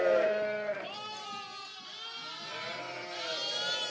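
Several sheep bleating, overlapping calls at different pitches, the loudest one right at the start.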